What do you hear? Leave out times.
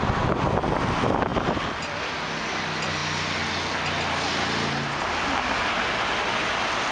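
City street traffic: cars passing.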